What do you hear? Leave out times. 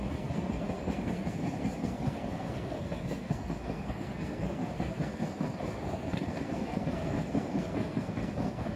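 Freight train wagons rolling past on the track, wheels clicking over the rail joints.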